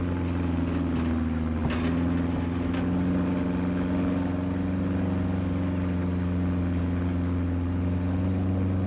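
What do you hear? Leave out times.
Vehicle engine running while driving, heard from inside the vehicle.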